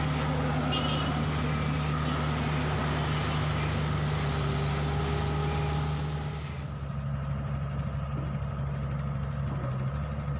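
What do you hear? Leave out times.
Heavy diesel engine idling steadily, with metallic clatter and a few short squeals from steel loading ramps being handled on the truck bed.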